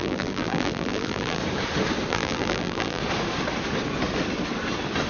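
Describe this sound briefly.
Freight train of open-top gondola cars and tank cars rolling steadily past, with a continuous rumble of wheels on rail and the clickety-clack of wheels over rail joints.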